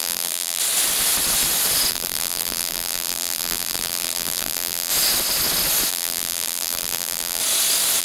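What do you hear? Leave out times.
Handheld angle grinder with a core bit running continuously, cutting a hole through a stone countertop: a steady whine over grinding noise, without a break.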